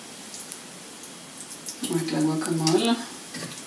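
A spoon scraping and clicking faintly against the plastic bowl of a small food processor as guacamole is scooped out, with a woman's voice for about a second in the middle, held on an even pitch.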